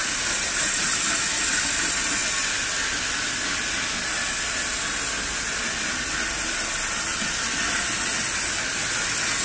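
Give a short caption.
Two Märklin model trains, one of them a 3078 DHG 500 diesel shunter, running on Trix three-rail metal track: a steady whirring hiss of small electric motors and metal wheels rolling over the rails.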